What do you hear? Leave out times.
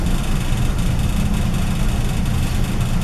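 A steady low hum or rumble, like machinery or ventilation running, holding even throughout.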